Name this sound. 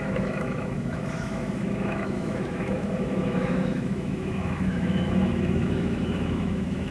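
helicopter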